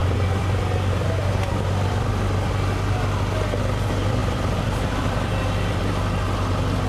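Cessna 152's four-cylinder Lycoming engine running steadily at low taxi power, heard from inside the cockpit as a deep, even drone.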